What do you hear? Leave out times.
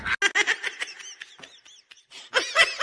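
A person laughing in a run of quick, high-pitched giggles.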